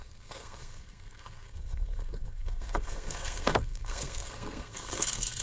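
Wind rumbling on the microphone while a hooked speckled trout splashes at the surface, with a few sharp knocks from the landing net and gear being handled on the skiff about halfway through.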